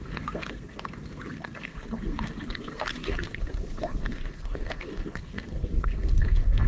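Water sloshing, with many small, irregular splashes and drips over a low rumble.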